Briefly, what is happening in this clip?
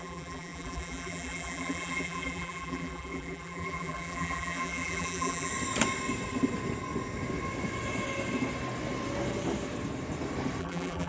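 LNER Class 801 Azuma electric train pulling away: wheels rumbling on the rails.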